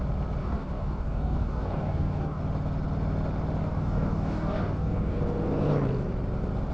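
A motorcycle engine running steadily at cruising speed, heard from the rider's seat. About five and a half seconds in, another motorcycle passes going the other way.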